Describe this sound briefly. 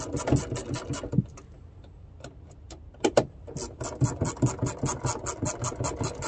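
Hand ratchet with a 10 mm socket on an extension clicking rapidly as it backs out the bolts holding a door check strap to the door pillar. Two long runs of fast, even clicks.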